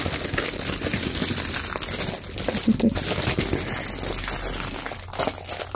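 Clear plastic packaging crinkling as hands handle a stamp packet and pull at a magazine's cellophane wrap: a steady run of small crackles.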